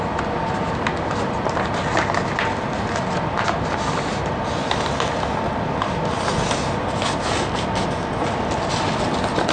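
A sheet of A4 paper being folded and creased flat by hand, giving scattered short paper crackles and taps over a steady background hum.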